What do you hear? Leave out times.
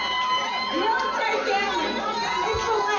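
A crowd of many voices talking and calling out over one another, loud and continuous.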